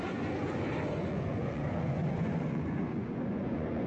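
Dassault Rafale fighter jet passing low overhead, the loud noise of its twin turbofan engines. The high hiss fades as it goes by, leaving a deep rumble.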